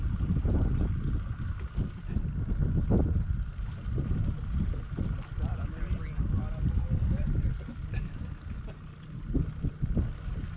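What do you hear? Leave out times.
Wind buffeting the microphone on an open fishing boat: a loud, uneven low rumble.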